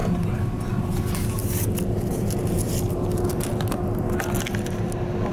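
The icebreaker sightseeing ship's engines run with a steady low drone and a steady hum. Drift ice crackles and scrapes against the hull as the ship breaks through it, in a cluster of clicks through the middle.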